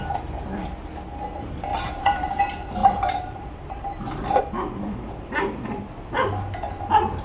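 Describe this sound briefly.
Labrador puppy barking in play while shoving a stainless steel bowl along a tiled floor, the bowl clanking and scraping on the tiles.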